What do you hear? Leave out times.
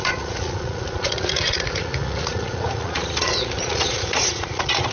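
A steady low motor hum runs throughout.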